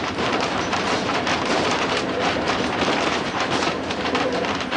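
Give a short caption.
Electric trolley car running along its track, heard from inside the car: a steady rattling rumble of wheels on rail, full of small clicks and knocks.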